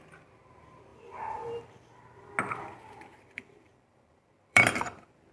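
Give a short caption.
Metal spatula scraping and knocking against a non-stick wok while ginger-garlic paste fries in a little oil: a handful of separate strokes with quiet between them.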